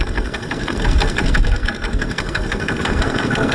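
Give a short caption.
Single-cylinder diesel engine of a Kubota ZT140 two-wheel walking tractor running steadily, with the fast, even knocking beat of a single-cylinder diesel.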